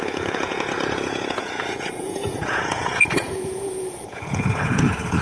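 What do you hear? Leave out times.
Radio-controlled model P-47's internal-combustion engine running at low throttle on the landing approach.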